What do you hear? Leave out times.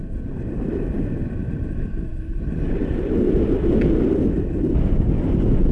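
Airflow buffeting the camera microphone during a tandem paraglider flight.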